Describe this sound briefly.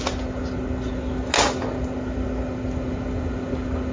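Steady low hum of a running mini fridge.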